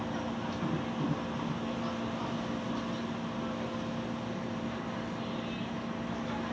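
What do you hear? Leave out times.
Steady running noise of a passenger train heard from inside the carriage, with a constant hum from the train's motors.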